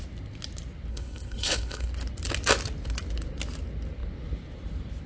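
Crinkling of a trading card booster pack wrapper and cards being handled, with a scatter of sharp snaps and clicks; the loudest come about one and a half and two and a half seconds in.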